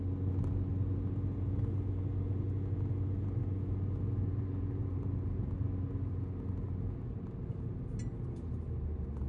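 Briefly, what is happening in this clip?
A car being driven.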